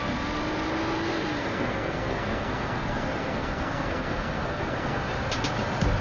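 Subaru BRZ driving at speed, with steady tyre, road and engine noise. A few sharp knocks come near the end.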